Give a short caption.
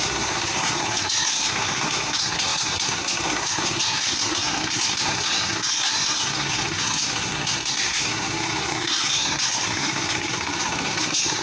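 Small single-cylinder diesel engine running steadily while it drives a PC400X300 hammer crusher, with irregular cracking and clattering as chunks of brick and stone are smashed by the hammers.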